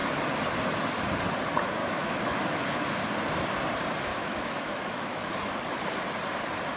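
Steady wash of sea surf on a rocky shore.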